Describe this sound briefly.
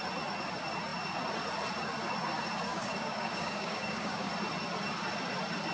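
Steady outdoor background noise, an even rushing hiss with a continuous high-pitched whine running through it.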